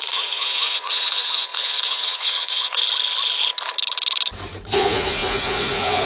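A hand file rasping in repeated strokes across the edge of a plastic waste-pipe fitting, chamfering it. About five seconds in, an aerosol can of lubricant starts spraying into the fitting with a steady hiss.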